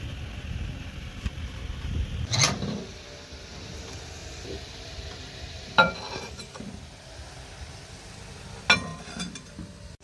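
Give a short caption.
Four sharp knocks and clicks as a ceramic cup and a microwave oven are handled.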